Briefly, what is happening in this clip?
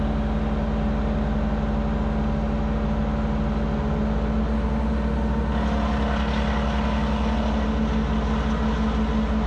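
Crane truck's diesel engine running steadily, heard from inside the operator's cab, its sound shifting a few times as the engine works.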